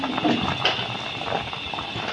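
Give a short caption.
Water at a rolling boil in a steel pot with whole tomatoes in it: steady bubbling and popping.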